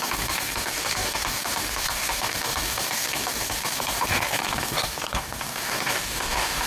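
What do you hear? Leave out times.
Antique Bing toy vertical steam engine running: a rapid, even ticking from its piston and crank, with a steady hiss of exhaust steam.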